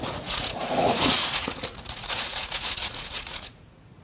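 Dry rolled oats rustling as a measuring cup is dug into a canister of oats and scooped out. The sound comes in two swells and stops about three and a half seconds in.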